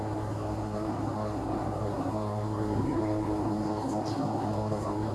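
Steady distant airport rumble with a low hum, and a few faint bird chirps about four seconds in.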